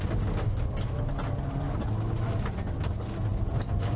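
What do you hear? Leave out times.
Mitsubishi Lancer Evolution rally car's turbocharged four-cylinder engine, heard from inside the cabin at full stage pace. The revs rise and fall repeatedly through gear changes and corners, with gravel clattering against the underside.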